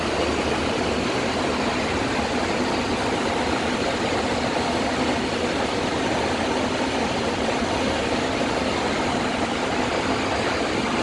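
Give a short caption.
Steady rushing background noise of a Boeing 737 flight deck.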